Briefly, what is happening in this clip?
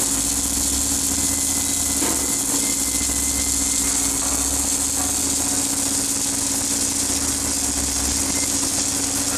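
Submerged arc welding rig running.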